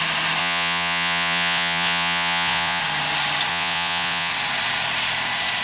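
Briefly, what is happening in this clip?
Diesel engine of a large John Deere row-crop tractor running steadily under load as it pulls a planter, growing louder as it draws near.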